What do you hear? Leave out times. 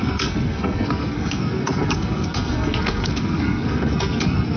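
Hailstones falling hard, with irregular sharp ticks of hail striking hard surfaces over a dense low rumble.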